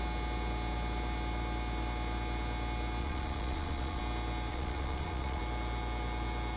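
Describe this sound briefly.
M35A2 Deuce and a Half's turbocharged multifuel diesel running at a steady idle after a cold start, with a deep hum.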